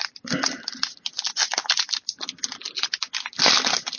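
Trading cards and a foil pack being handled by hand: a rapid run of light clicks and flicks as cards are sorted. About three and a half seconds in there is a louder crinkling burst of the wrapper.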